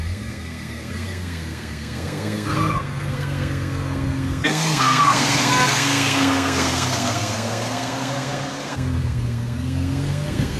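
Maruti Suzuki Wagon R engine, running on petrol, revving hard as the car accelerates from a standing start in a drag race, its pitch climbing in steps through the gears, heard from inside the cabin. From about four and a half to eight and a half seconds in it gives way abruptly to a louder, rougher take of the cars accelerating.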